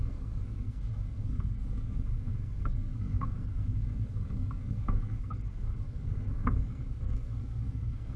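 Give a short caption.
A car driving slowly on a dirt and gravel road, heard from the vehicle.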